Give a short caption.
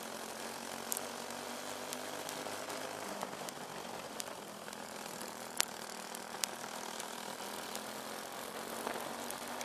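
Briggs & Stratton Animal single-cylinder four-stroke kart engines running at race speed, heard from the driver's helmet, the engine note rising and falling as the kart speeds up and slows with other karts close by. Occasional sharp clicks.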